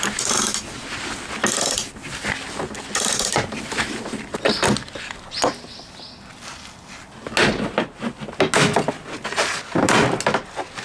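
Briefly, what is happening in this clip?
Interior plastic trim of a Hyundai Starex van being stripped: a dense stretch of scraping and rustling.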